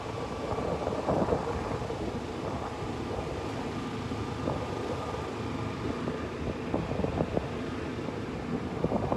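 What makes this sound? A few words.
vehicle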